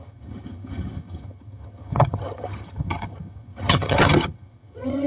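Handling noise as a phone that is recording is knocked over and falls down beside a bed: faint rustling, a sharp knock about two seconds in, then a louder cluster of bumps and scrapes around three and a half seconds in. Near the end a person's voice starts a drawn-out cry.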